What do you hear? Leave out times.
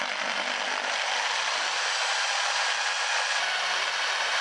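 Electric hand drill with a 6 mm bit boring through a Rhodesian teak handle scale, through the hole in the steel knife tang.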